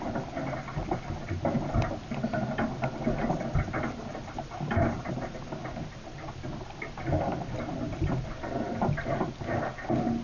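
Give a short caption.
Underwater ambience picked up beside a crab trap on the seabed: a continuous irregular crackle of small clicks and patter, with a few louder knocks.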